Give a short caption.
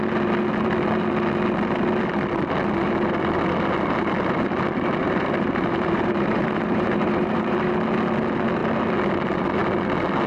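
Vehicle engine running steadily as it drives slowly along a dirt track, with an even engine drone and road and wind noise.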